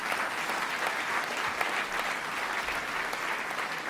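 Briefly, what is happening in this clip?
Large audience applauding.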